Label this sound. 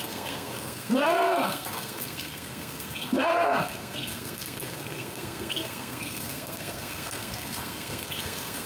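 bleating animal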